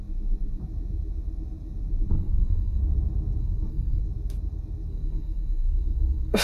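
Low, steady rumble of a sound-designed spaceship interior ambience, with a few faint ticks. Near the end comes a short, loud burst of hiss.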